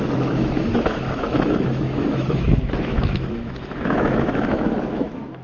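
Wind buffeting the camera microphone and tyre rumble from an electric mountain bike riding fast over a gravelly forest trail, with a low steady hum underneath; it fades near the end.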